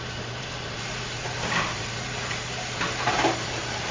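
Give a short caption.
Two beef steaks sizzling in hot butter in a cast-iron skillet: a steady frying hiss with a few louder pops and crackles, over a steady low hum.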